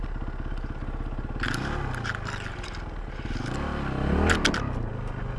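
Yamaha WR400F dirt bike's four-stroke single-cylinder engine running at low speed off-road, with the revs rising and falling twice, about one and a half and four seconds in. Branches scrape and clatter against the bike at the same moments.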